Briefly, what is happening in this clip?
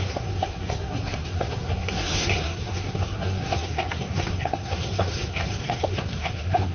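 A calico cat lapping water from a glass bowl.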